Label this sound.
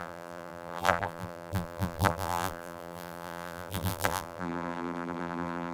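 knife chopping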